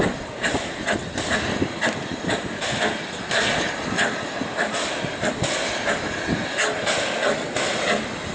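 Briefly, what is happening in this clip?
SMC1 'Coffee Pot' steam motor coach rolling slowly, with irregular clicks and knocks from its wheels and running gear.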